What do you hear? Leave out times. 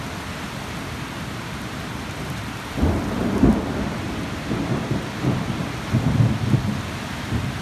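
Steady rain with thunder rumbling low at times.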